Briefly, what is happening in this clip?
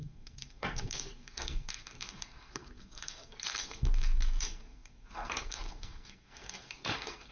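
Firm clear slime being pressed, poked and folded with long acrylic nails, giving irregular clicking and crackling pops.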